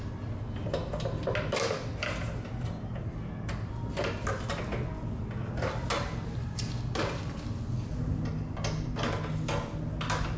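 Plastic wiring-harness clips being pried and popped off a bumper with needle-nose pliers: a run of irregular clicks and rattles over a steady low hum.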